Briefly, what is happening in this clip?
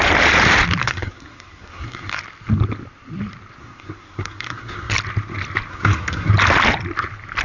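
Whitewater at the foot of a waterfall rushing and splashing right at a kayak-mounted camera.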